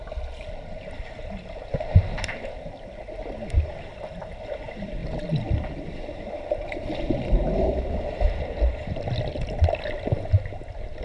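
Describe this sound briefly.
Pool water heard underwater: muffled bubbling and churning from swimmers in uniform entering and moving through the water, over a steady hum. Scattered dull thumps come through.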